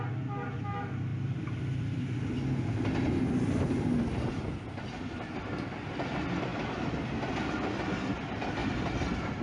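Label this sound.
train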